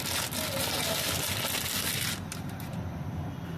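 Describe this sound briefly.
Phone packaging being handled: the cardboard box, paper inserts and bubble wrap rustle and crinkle.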